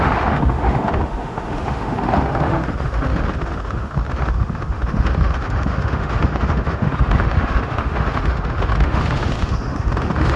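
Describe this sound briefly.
A vehicle on the move: steady road and engine rumble with wind buffeting the microphone.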